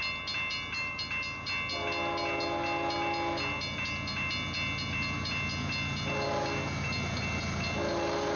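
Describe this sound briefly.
Air horn of an approaching Union Pacific GE Evolution-series diesel locomotive sounding the grade-crossing signal: long, long, short, long.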